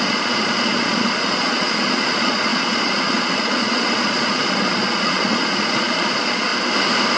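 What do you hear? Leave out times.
Steady FM radio static hiss from a Kenwood KMM1012 car receiver fed by a five-element Yagi antenna. The receiver is tuned to a distant 90.9 MHz station that is too weak to be heard, waiting for an aircraft-scatter reflection.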